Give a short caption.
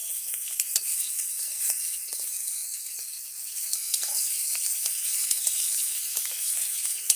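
Raw chicken pieces frying in hot oil in a steel kadai.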